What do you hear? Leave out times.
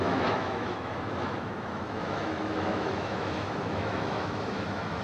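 Boeing 757 jet airliner on approach with its landing gear down, its jet engines giving a steady roar with a high whine.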